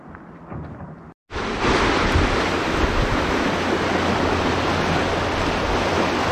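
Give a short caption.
Loud, steady rushing of a fast mountain river running over rapids, with a low rumble beneath.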